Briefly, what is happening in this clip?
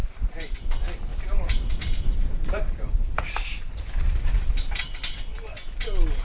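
Cattle loading into a steel stock trailer: hooves knocking and clattering on the trailer floor and the metal gates and panels rattling, in an irregular run of knocks.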